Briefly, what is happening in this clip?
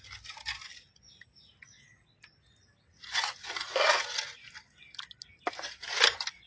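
Metal ladle stirring and scooping thick fish curry in a metal pot, scraping against the pot and sloshing in about four short bursts, as curry and fish are ladled out onto rice.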